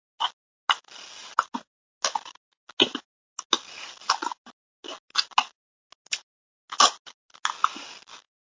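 Mouth chewing a piece of chewy taffy candy: irregular wet smacks and clicks, about one or two a second.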